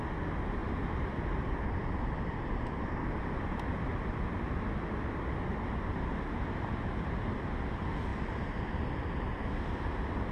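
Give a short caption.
Steady rush of white water churning below a river dam, an even noise that does not change.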